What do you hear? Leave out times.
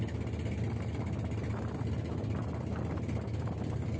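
Outrigger boat (bangka) engine running steadily while under way, a constant low hum.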